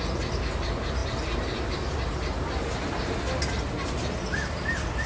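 Outdoor ambience with a steady low rumble, and near the end a short run of high, thin chirps, about three a second, from a bird.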